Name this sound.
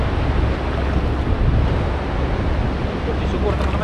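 wind noise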